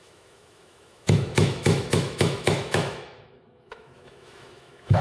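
Small hammer driving a tack into a wooden canvas stretcher bar to tack the canvas in place: seven quick taps, about four a second, then one more single tap near the end.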